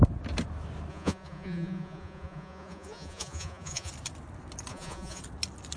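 Handling noises in a parked car as a small child climbs out of the back seat: a sharp thump about a quarter second in, a few lighter knocks, then many small clicks near the end, over a low steady hum that fades out.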